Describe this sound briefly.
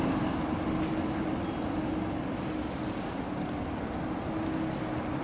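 Steady outdoor traffic noise with a constant low hum running under it.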